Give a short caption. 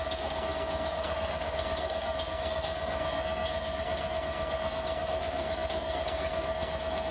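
Class 67 diesel-electric locomotive's EMD two-stroke V12 engine idling at a standstill, a steady rumble with a constant high whine over it.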